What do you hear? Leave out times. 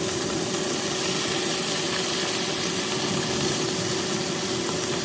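Shrimp sizzling in melted butter and olive oil in a frying pan, a steady hiss.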